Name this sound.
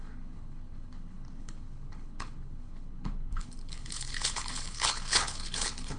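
card wrapper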